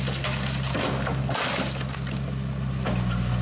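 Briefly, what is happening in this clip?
Excavator's diesel engine running, its pitch shifting as the hydraulics take load, while tree branches crack and snap in the grapple.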